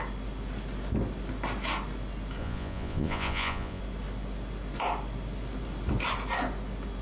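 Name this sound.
bread cutting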